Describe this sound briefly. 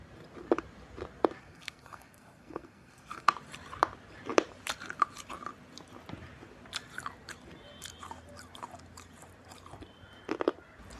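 Pieces of a baked red clay surai (water pot) being bitten and chewed: irregular sharp crunches, bunched in clusters, with quieter chewing between them.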